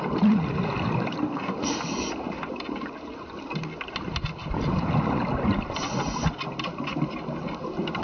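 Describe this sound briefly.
Scuba regulator breathing underwater.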